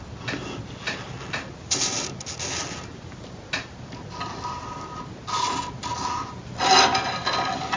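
A marker tip drawn along a steel ruler across the aluminium gasket face of an Edelbrock Super Victor intake manifold: a few faint scratchy rubbing strokes, one with a brief thin squeak near the middle.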